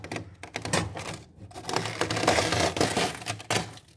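Fingers scraping dry, flaky freezer frost off the inside of a freezer: a dense crackling scratch, in two long strokes with a short break about one and a half seconds in.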